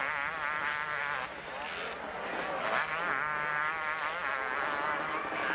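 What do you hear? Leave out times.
Two-stroke motocross bikes racing, their engines buzzing and revving up and down over and over as the riders work the throttle and shift, with more than one bike heard at once.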